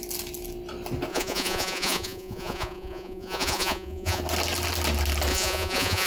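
Plastic packaging crinkling and rustling as it is handled: a clear plastic accessory bag, then the metallic anti-static bag around the card. A low rumble joins it in the second half.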